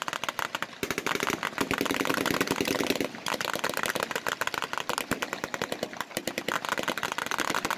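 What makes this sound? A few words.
machine gun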